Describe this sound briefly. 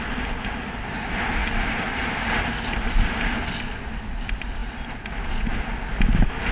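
Wind buffeting the microphone of a helmet-mounted GoPro on a moving road bike, giving a steady rushing noise with a low rumble, over tyre noise on tarmac, with a few short knocks.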